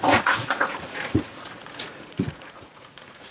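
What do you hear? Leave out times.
Scattered rustling, scuffing and soft knocks as a person shifts and moves around in the dark while handling the camera.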